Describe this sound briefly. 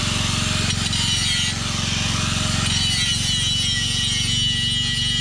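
Electric angle grinder running with its disc ground against a welded joint on a rusty steel tube, grinding off old weld metal to clean it up. The high motor whine runs steadily.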